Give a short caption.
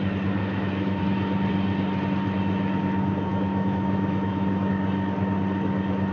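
Steady low machine hum with a few held tones, unchanging throughout.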